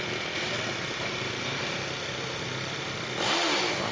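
Small single-cylinder four-stroke motorcycle engine of a Honda EX5 100cc drag bike running steadily at the start line, revved louder briefly near the end.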